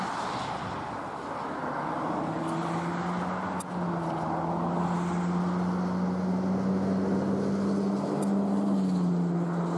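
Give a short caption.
Jet airliner landing.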